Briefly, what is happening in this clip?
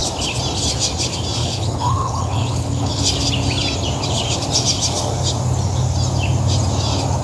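Long-tailed finches chirping over a dense, steady background of high buzzing chatter and low rumble.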